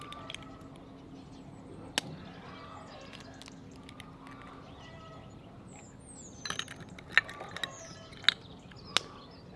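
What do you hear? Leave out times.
Small birds chirping in the background while dough is mixed by hand.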